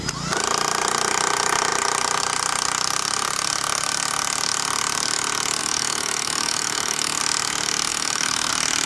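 Cordless impact driver driving a lag bolt with a washer into a wooden step frame: a loud, rapid hammering rattle that starts about half a second in and runs on without a break.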